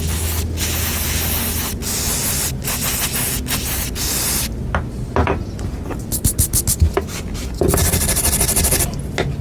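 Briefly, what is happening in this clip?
Rusty steel pliers being scrubbed by hand with a wire brush and an abrasive block to remove rust, in bursts of quick back-and-forth strokes separated by short pauses.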